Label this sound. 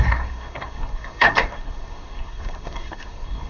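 coop door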